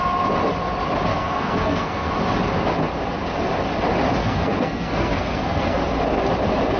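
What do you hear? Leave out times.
Manyosen tram running along the track, heard from inside the car: a steady rolling rumble with a held whine throughout most of it, and now and then a click from the wheels over the rail.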